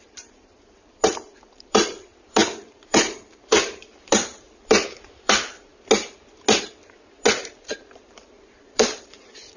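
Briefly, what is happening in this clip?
Chopping into a rotten log.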